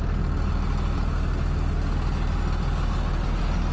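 Tow truck engine idling steadily with a low, even rumble.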